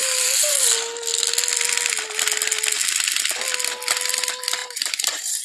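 Battery-powered toy Thomas the Tank Engine running on plastic track, its small motor and gears whirring with rapid fine clatter as it pulls a line of other engines. A steady whine runs along with it, breaking off for a moment around two and a half seconds in.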